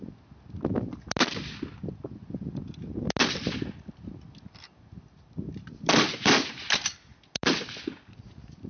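Rifle shots along a firing line, about six reports, each followed by a short echo, two near the start and four close together in the second half, with wind rumbling on the microphone between them.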